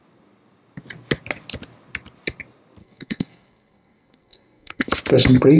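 Typing on a computer keyboard: irregular keystroke clicks, a run of them from about a second in and a few more shortly before the end.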